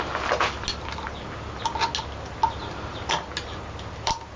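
Irregular light metallic clicks and taps as a spring and centring rod are worked into place in a hydroboost brake booster by hand, some with a brief ring.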